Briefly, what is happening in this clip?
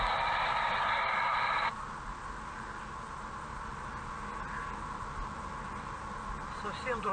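Steady road and cabin noise of a car accelerating along a highway, heard from inside.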